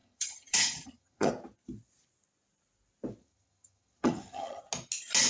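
A steel socket and torque wrench being fitted onto a clutch hub nut: a series of short metallic clinks and knocks with gaps between them, a cluster of them near the end.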